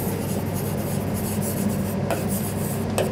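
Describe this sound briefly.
Marker pen writing on a whiteboard: faint rubbing strokes with three short clicks as the pen touches down.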